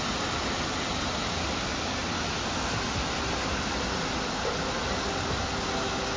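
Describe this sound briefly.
Falls of Falloch waterfall: a loud, steady rush of falling water.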